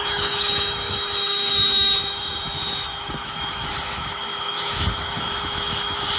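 CNC router spindle running with a steady whine while a small end mill cuts star outlines into a wooden cylinder turned on the rotary axis, with a single low thump about three-quarters of the way through.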